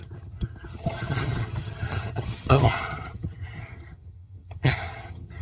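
A man breathing hard, with a low grunt of effort, as he struggles to push a plastic electrical plug onto a car's clutch position sensor and it won't seat. Faint clicks from handling the plug; one short sharp knock near the end is the loudest sound.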